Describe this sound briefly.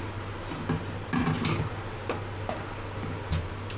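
Steel mixer-grinder jar and its plastic lid being handled and fitted onto the base: a few light clicks and knocks.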